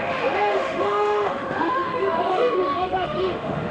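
Several distant voices calling out and chattering across an outdoor playing field, overlapping shouts from players and the sideline.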